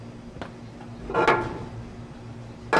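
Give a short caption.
Restaurant kitchen work with metal utensils and dishes.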